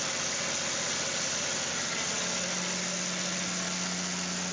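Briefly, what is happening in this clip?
Cummins NT855-G6 diesel generator set, a 14-litre inline-six, running at constant speed with a steady low hum.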